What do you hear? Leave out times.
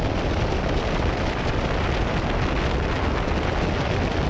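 Loud, steady rush of freefall wind buffeting a skydiver's camera microphone.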